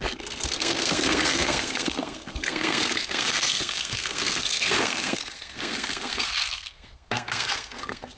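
A big load of small plastic Mega Construx bricks and figures pouring out of a tipped storage bin onto a rug: a dense rattling clatter of plastic on plastic that comes in several surges.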